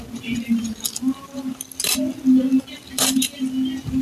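Metal fork clinking and scraping against a metal baking tray as it works a pile of fried instant noodles: a few sharp clicks, the loudest nearly three seconds in, over a faint steady hum.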